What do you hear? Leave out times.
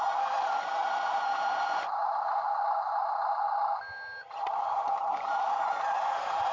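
Radio-controlled 6x4 dump truck's electric drive motor and gearbox giving a steady high whine while it tows two trailers.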